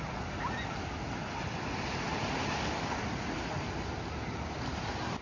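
Steady rushing noise of wind and ocean waves, with wind buffeting the microphone; the level drops suddenly about five seconds in.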